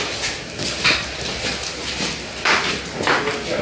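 A few soft, irregular footsteps on a ceramic-tiled floor, with quiet room tone between them.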